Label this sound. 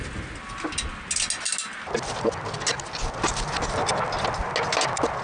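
hand tools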